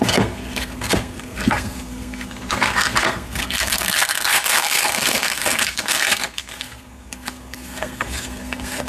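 A few sharp clicks of cardboard trading cards being handled, then a sealed trading-card pack wrapper crinkling and tearing open for about three and a half seconds, followed by soft flicks of the cards being flipped through.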